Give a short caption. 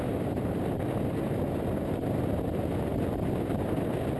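Harley-Davidson V-twin motorcycle engine running under way, heard close up from a fender-mounted camera as a steady, loud rumble.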